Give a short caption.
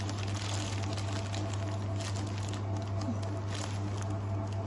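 Scissors snipping through a plastic courier mailer bag, with the plastic crinkling and rustling as it is cut and pulled open, over a steady low hum.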